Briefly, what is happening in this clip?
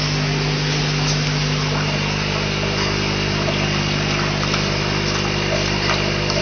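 Steady low mechanical hum made of several held tones, swelling and easing slightly in loudness, with a couple of faint ticks.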